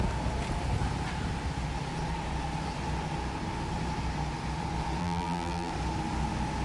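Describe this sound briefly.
Go-kart motor running steadily at speed, heard from on board: a constant low drone with a steady high whine over it.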